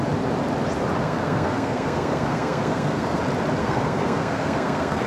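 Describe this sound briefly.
Rushing water of a fast river current running over a riffle, a steady even rush.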